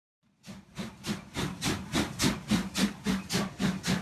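Steam locomotive exhaust chuffing in an even rhythm of about four beats a second, cutting in suddenly about half a second in.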